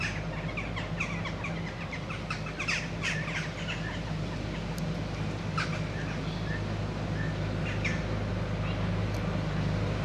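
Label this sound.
birds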